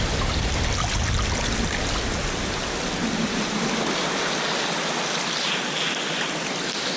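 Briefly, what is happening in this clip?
Sea water sloshing and lapping against rocks and the kayak's hull.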